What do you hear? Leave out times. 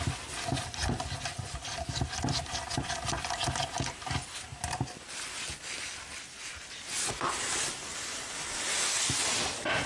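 Light clicks and ticks of a precision screwdriver and small metal bits being handled against a plastic module housing and bit case while tiny Torx screws are taken out.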